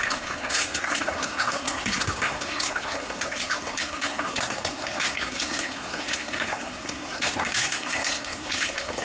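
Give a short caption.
Eggs frying in hot fat in a nonstick frying pan: a steady sizzle with dense, sharp spitting crackles.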